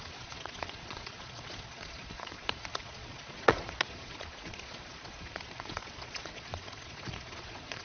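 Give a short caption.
Rain falling on dead leaves.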